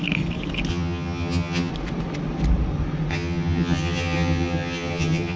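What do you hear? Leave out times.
Tape-covered paper fake nails handled and tapped.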